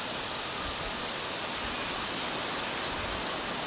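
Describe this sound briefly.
A chorus of insects trilling steadily at a high pitch.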